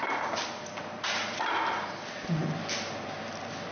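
About six sharp metallic knocks at irregular intervals of half a second to a second, each with a short ringing tail: metal parts of a steel-tube grill stand being knocked and handled.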